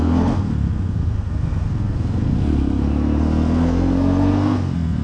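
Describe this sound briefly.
Motorcycle engine heard from the rider's seat, riding at low speed: the engine note rises as it is throttled up and drops back as the throttle is eased off, several times over.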